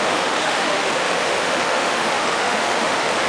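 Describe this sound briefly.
Water from a large ornamental fountain splashing into its basin, a steady unbroken hiss.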